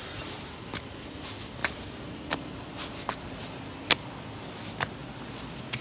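Footsteps on a rocky mountain path: a sharp step about every three-quarters of a second over a steady low background hum.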